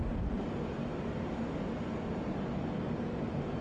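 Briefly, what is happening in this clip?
Jet engines of an Airbus A320neo at takeoff thrust, a loud steady noise with a low hum through the takeoff roll and climb-out. The engines are CFM LEAP-1A turbofans.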